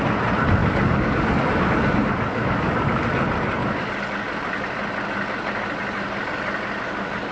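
A motor vehicle's engine running steadily, with a low rumble and a faint high whine, easing off a little about halfway through.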